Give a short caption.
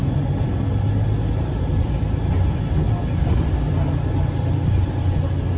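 Steady low rumble of a moving vehicle, heard from inside the passenger cabin while it drives along.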